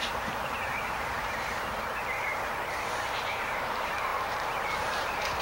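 Steady, quiet background noise with a few faint, short high chirps now and then.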